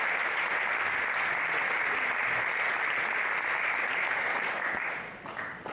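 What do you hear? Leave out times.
Audience applauding steadily.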